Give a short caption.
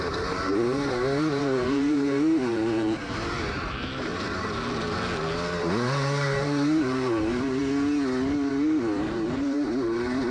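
Engine of a vintage 250 cc motocross bike under race load, its pitch climbing and falling as the throttle is worked through the gears.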